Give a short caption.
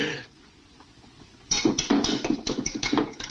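A short groan.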